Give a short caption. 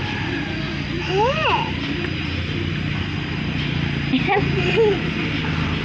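A steady low hum, like a motor running in the background.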